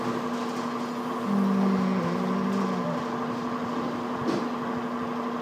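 Steady electrical hum with two held tones. About one and a half seconds in, a person hums a low, slightly falling 'hmm' for over a second.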